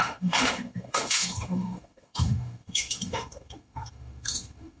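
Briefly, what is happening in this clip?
Metal parts of a vacuum cleaner motor clinking and scraping as the motor is taken apart by hand: a handful of sharp clinks and short rattles.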